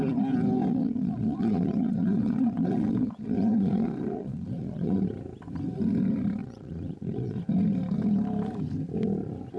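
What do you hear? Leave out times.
Two male lions fighting, roaring almost without pause in loud, rough calls that rise and fall in pitch.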